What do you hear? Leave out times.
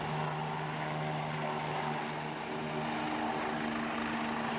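Helicopter coming in to land and hovering low.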